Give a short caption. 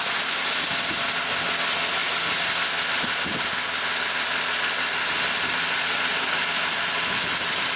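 Engine of a homemade open-frame helicopter running steadily with its main rotor turning: an even, loud rush of noise over a constant engine hum.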